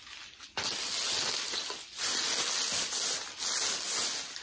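Cloth rustling as a costume dress is lifted out of a cardboard box and handled, starting about a second in and coming in three or four swells.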